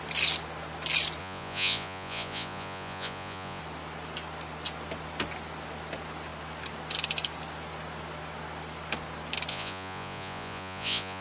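Socket ratchet wrench clicking in short bursts on its back-strokes while turning the 13 mm bolts that hold the stock shifter. A run of strokes comes about a second apart at first, then sparser clicks with a couple of quick flurries.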